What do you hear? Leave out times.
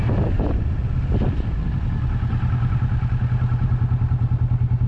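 Motorcycle engine running while riding, its note changing with throttle and gears.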